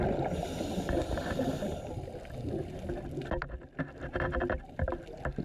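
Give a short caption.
Underwater sound of a diver breathing.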